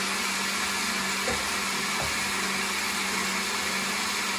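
Countertop blender running steadily, its motor giving a constant low hum under the whir as it purées a thick salsa of chiles, garlic, tomatoes and onion.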